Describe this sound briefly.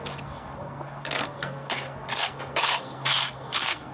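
Steel brick trowel scraping and scooping sand-and-cement mortar against brickwork as bricks are bedded and jointed.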